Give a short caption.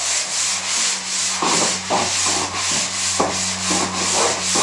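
Hand sanding of drywall plaster on a wall.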